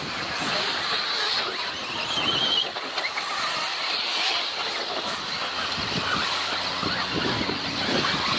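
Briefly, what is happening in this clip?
Electric RC off-road buggies racing: high-pitched motor whines that rise and fall as the cars accelerate and brake, over a steady hiss.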